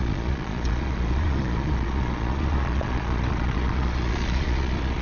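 Steady low rumble of wind buffeting the microphone, gusting unevenly.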